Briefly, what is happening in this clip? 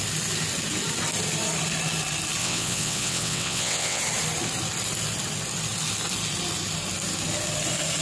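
Egg-coated eggplants sizzling in oil in a nonstick frying pan, with a few brief scrapes and taps of a fork against the pan as they are turned.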